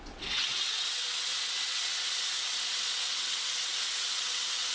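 Electric drill with a twist bit boring into a broken steel bolt, enlarging the pilot hole before a bolt extractor goes in. It starts about half a second in and runs at a steady speed with an even whine.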